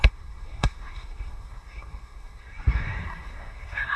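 Two sharp knocks about half a second apart near the start, then a brief shout and a rush of noise about three seconds in.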